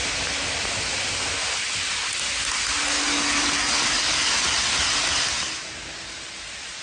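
HO scale model passenger train rolling along sectional track: a steady rushing hiss of small wheels on the rails with a faint motor hum, growing louder as the train passes close, then dropping off suddenly about five and a half seconds in.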